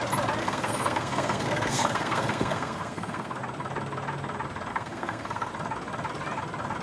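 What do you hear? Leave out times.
Diesel engine of an AEC single-deck bus running steadily, with a few brief clicks.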